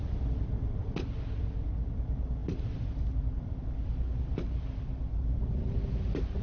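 Slow, sharp footsteps on a hard basement floor, one about every one and a half to two seconds, over a low steady rumble.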